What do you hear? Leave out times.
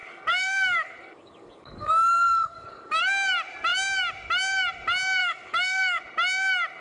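Male Indian peafowl (peacock) calling: a long note.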